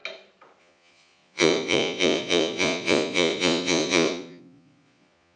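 Steel hammer blows driving a roll pin out of the drive shaft of a Fella KM 270 disc mower. A few light taps come first, then about a second and a half in a fast run of about a dozen ringing metal strikes, about four a second, which stops a little after four seconds.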